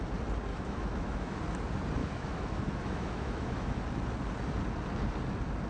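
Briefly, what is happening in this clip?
Inside the cabin of a 1959 Edsel Corsair convertible cruising along with its top up: steady engine drone mixed with road and wind noise.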